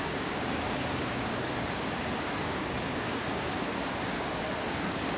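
Heavy rain pouring steadily, with runoff streaming off roof edges and splashing onto stone paving.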